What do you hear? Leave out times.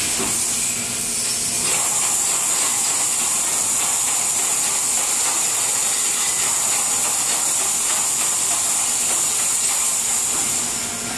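Steady, loud hissing machinery noise from a running steel wire panel mesh welding line.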